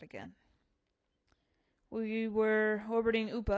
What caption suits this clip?
Speech > Solo speech
“Signal from Orbit” (sci-fi / eerie / transmission log)
A tense, cryptic message from a doomed crew—ideal for sci-fi thrillers, ARGs, or creepy audio logs.
scifi, Script, spacehorror, transmissionscript